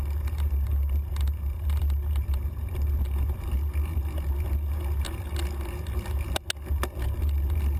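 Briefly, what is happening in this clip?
Heavy low rumble of wind and trail vibration on a bike-mounted camera as a mountain bike rides over dirt singletrack.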